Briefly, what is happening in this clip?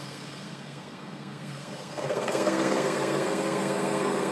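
Vertical milling machine running with an end mill face-milling a metal workpiece: a steady machine hum with several held tones.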